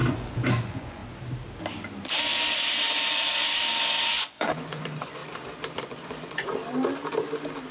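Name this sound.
wood lathe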